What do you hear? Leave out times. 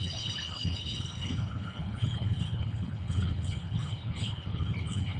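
Double-stack intermodal freight train rolling past, its cars making a low rumble that grows louder, with high chirps and squeals over it.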